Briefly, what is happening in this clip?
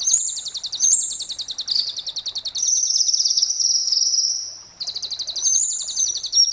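Kinoi songbird singing loudly.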